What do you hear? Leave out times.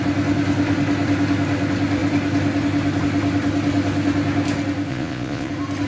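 A small engine running steadily at idle with a fast, even pulse.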